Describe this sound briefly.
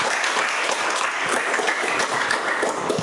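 Audience applauding: many people clapping in a dense, steady patter.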